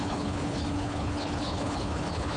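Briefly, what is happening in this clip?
Small birds chirping in short, quickly repeated calls over a steady rustle of breeze through maple leaves.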